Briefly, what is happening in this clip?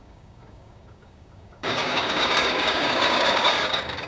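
Mechanic's hand tools at work on a front sway bar link.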